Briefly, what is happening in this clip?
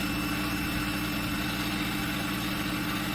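Small DC motor driving a pair of flywheels and a larger DC motor run as a generator at about 3,500 rpm: a steady mechanical hum with a fine high whine, edging slightly up in pitch as the speed keeps climbing.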